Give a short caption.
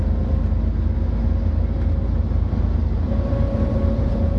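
Alexander Dennis E40D double-decker bus with a ZF automatic gearbox, heard from inside: the engine revs up and its pitch drops back at each gear change several times. Later a steady whine climbs slowly with road speed; this is the loud differential whine heard at speed.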